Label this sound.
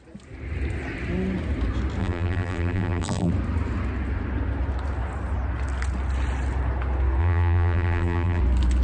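water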